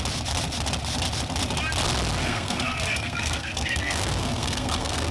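Drag car's big engine idling loudly and choppily through a short side-exit exhaust pipe, close by.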